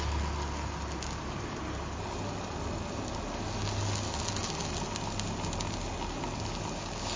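Jackfruit appams frying in ghee in a paniyaram pan, just turned to cook their second side: a steady soft sizzle with small crackles, busier about four to six seconds in.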